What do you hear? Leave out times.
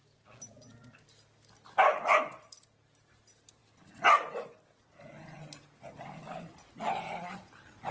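Several dogs play-fighting and barking.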